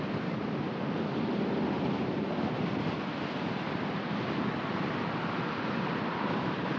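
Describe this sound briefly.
Steady road noise of a car driving along a city avenue.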